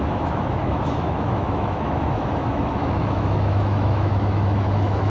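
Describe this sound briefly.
Heathrow Express electric train running, heard from inside the passenger carriage.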